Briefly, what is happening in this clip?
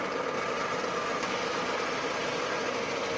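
A 16K20 screw-cutting lathe running steadily, its geared headstock and spinning chuck giving a loud, even whine.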